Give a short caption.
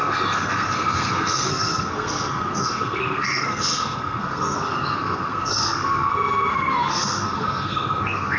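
Several birds chirping and calling.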